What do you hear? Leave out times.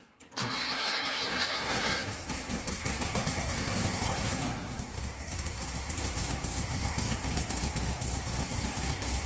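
Cold start of a 1964 VW Beetle's air-cooled 1500cc flat-four.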